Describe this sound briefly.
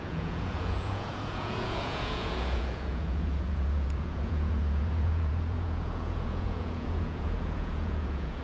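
Steady city street traffic: cars running along the road.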